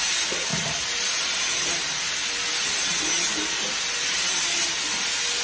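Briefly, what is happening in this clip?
Dishes being washed by hand at a kitchen sink.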